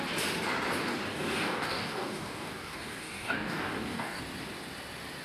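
Trucks and cars driving onto a ferry during loading: a steady, loud din of engines and rolling rumble.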